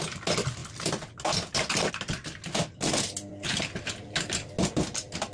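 Makeup brush handles clattering and clicking against one another and against a plastic pot as a bundle of brushes is sorted and set in head-down: rapid, irregular small knocks, several a second.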